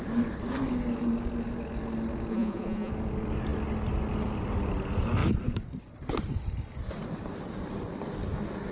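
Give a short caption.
Wind buffeting the microphone and the rumble of a mountain bike's knobby tyres rolling on a paved path, with a few sharp knocks from bumps.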